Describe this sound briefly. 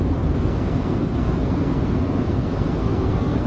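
Steady rushing of white-water rapids below a waterfall. The river is running full and strong, swollen by rainy-season rains.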